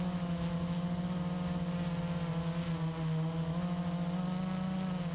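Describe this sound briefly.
Blade 350 QX quadcopter's brushless motors and propellers whining, heard from the on-board GoPro with wind noise, the pitch wavering as the motors work.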